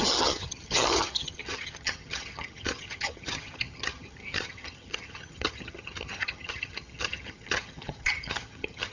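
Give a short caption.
Close-miked slurping and wet chewing of thick cold udon noodles.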